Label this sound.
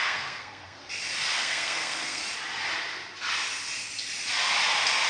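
spray can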